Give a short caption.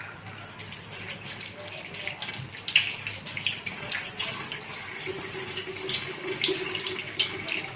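Kitchen tap running into a sink while a tawa (flat iron griddle) is rinsed and scrubbed under it, with scattered knocks and clinks of the pan against the sink.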